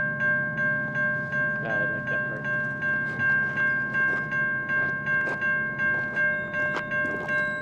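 Railroad crossing bell ringing steadily, about three strikes a second, with the crossing signals activated for an approaching train.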